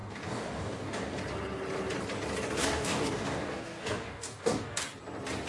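FoldiMate laundry-folding machine running its folding cycle: a steady mechanical whirr, with a quick run of sharp clicks and clacks about three and a half to four and a half seconds in.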